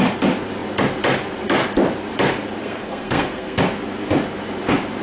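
Hammer lightly tapping the top panel of an IKEA KULLEN chest of drawers down onto its dowels: about eleven sharp knocks, roughly two a second at an uneven pace.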